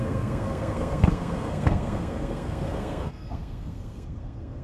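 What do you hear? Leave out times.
JR West 381-series electric limited express train running in along the platform: a heavy rumble with sharp wheel clacks over the rail joints and a thin steady whine.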